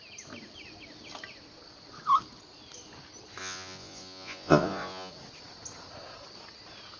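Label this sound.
farm animal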